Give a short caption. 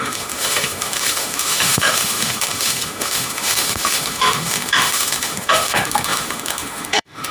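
Laksa paste frying in a stainless steel pan, sizzling while a spatula stirs it, with scattered clicks and scrapes of the spatula against the metal. After a brief break the sizzle comes back louder and steadier.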